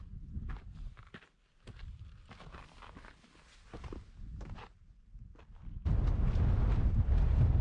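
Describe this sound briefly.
Wind buffeting the microphone, with a hiker's footsteps on a rocky path.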